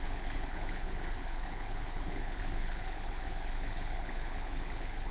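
Steady hiss of background noise, like rain, over a low electrical hum.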